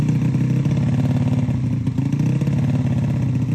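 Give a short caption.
Race-tuned Yamaha Jupiter Z's single-cylinder four-stroke engine running on its stand, mostly a steady idle with a few throttle blips that make the pitch rise and fall.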